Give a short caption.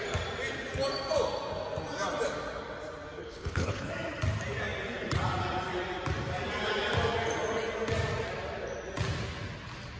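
A basketball bouncing repeatedly on a hardwood gym floor during a pickup game, with players' voices calling out over it in the large gym hall.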